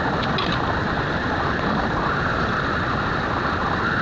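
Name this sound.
cat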